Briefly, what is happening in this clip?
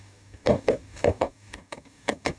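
Stylus tapping and ticking against an interactive board's screen as short dashes are drawn. The clicks are irregular.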